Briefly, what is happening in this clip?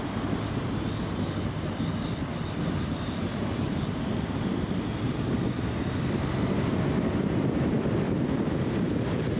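Wind rushing over the microphone of a camera mounted on a moving motorcycle, with the motorcycle's engine humming steadily underneath.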